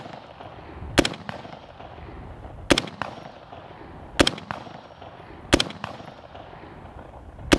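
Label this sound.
rifle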